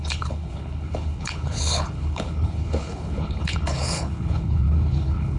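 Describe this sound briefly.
A person chewing and biting mutton goat head meat close to the microphone.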